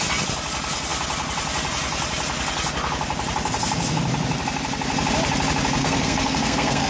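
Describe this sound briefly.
A homemade bandsaw sawmill runs steadily, its blade ripping lengthwise through a rotten teak log.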